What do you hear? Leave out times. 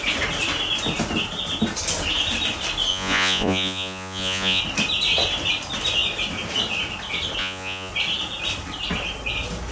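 A brood of young chicks peeping continuously, many short high peeps overlapping, with occasional sharp taps and rustles among them.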